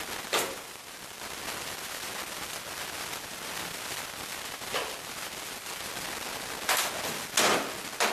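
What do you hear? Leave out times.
Rattan sword blows striking shields and armour in armoured combat.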